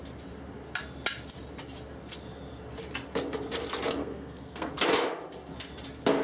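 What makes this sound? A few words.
metal clanking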